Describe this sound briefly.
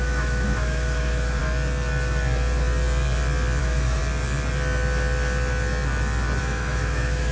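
Electric dog-grooming clippers buzzing steadily as they shave a large dog's body coat down close.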